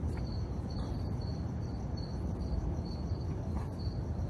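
A cricket chirping steadily, about two short high chirps a second, over a low steady hum.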